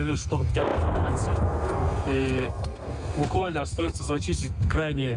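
Men's voices speaking in field audio, interrupted about half a second in by a loud rushing noise lasting around two seconds.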